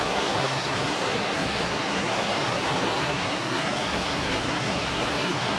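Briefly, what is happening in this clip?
Silk-factory machinery running.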